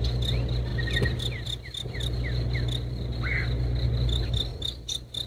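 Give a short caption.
Outdoor insect chorus: a steady, fast-pulsing high trill throughout, with scattered short bird chirps.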